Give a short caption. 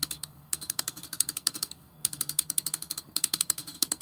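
Metal palette knife mixing thick acrylic paint on a flat surface: rapid clicking and scraping strokes.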